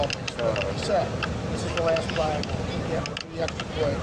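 Distant voices calling out across an outdoor football field, not close enough to make out words, with sharp clicks scattered through, two strong ones a little after three seconds in.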